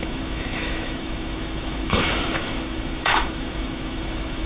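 Computer keyboard and mouse clicks as a web address is entered and opened: a few scattered light clicks, a brief rustle about two seconds in, then one sharp click a little after three seconds. A faint steady hum runs underneath.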